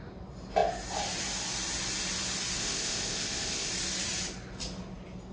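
Kitchen faucet running water into a plastic cup: a steady hiss of water that comes on suddenly about a second in and is shut off about three and a half seconds later, with a short click just after.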